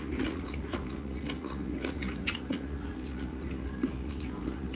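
A person chewing a mouthful of fried American shad fillet, quiet and close, with irregular small crunches and clicks.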